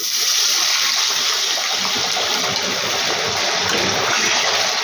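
Water being poured from a jug into a hot kadhai of fried masala: a steady rushing pour, the water hitting the oil and spices to make the gravy.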